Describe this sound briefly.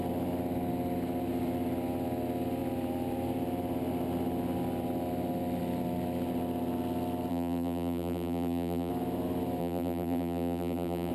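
Engine and propeller of a two-seat paramotor trike in flight, heard from on board.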